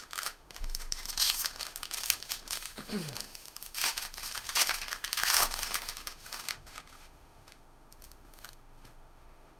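A foil trading-card pack being torn open and crinkled by hand: a run of crackling rips and crinkles lasting several seconds, then fading to soft handling of the cards near the end.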